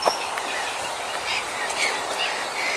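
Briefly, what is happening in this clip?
Tall grass and reeds rustling and brushing as someone walks through them.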